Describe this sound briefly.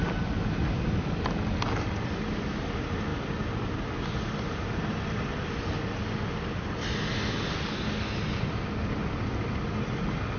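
Steady low rumble of a light-power consist of Union Pacific EMD diesel locomotives approaching slowly from a distance, mixed with road traffic noise.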